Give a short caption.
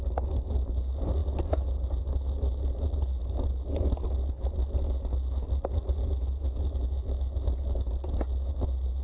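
Wind buffeting the microphone of a bike-mounted action camera while riding a mountain bike: a loud, steady low rumble, with tyre noise on the road and frequent small clicks and rattles from the bike.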